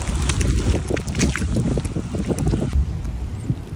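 Wind rumbling on the microphone, with scattered irregular light ticks of rain falling on an umbrella canopy overhead.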